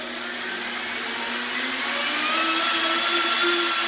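Countertop blender running, blending sunflower seeds and water into a vegan crema; about two seconds in its motor pitch rises and it gets louder.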